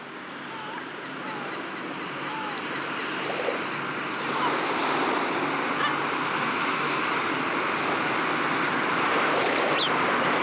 Bostanci emre yücelen sound recording binaural seagul seabirds crows waves relaxation